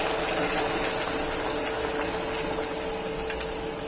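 Hot water hissing and bubbling in a hot stovetop pot as boiling water goes into it. The hiss fades gradually, with a faint steady hum underneath.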